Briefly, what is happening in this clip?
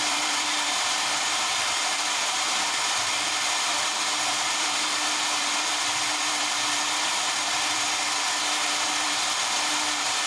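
Both spindles of a 1325 double-spindle CNC router running, their V-bits engraving a board: a steady spindle whine with cutting noise.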